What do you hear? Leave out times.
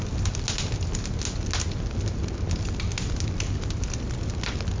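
Wood fire crackling: irregular sharp pops and snaps over a steady low rumble.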